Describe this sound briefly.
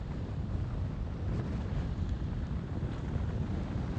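Wind rumbling on a GoPro microphone as it moves downhill on skis.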